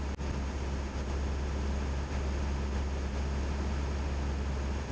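Steady drone of a Cessna 172 Skyhawk's piston engine and propeller in cruise, heard inside the cabin, with a brief dip about a third of a second in.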